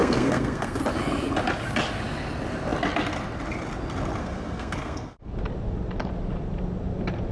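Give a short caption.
Hard skate wheels rolling over a concrete skatepark, a continuous rough rumble broken by sharp clacks and knocks.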